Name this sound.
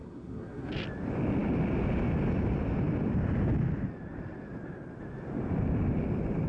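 wind noise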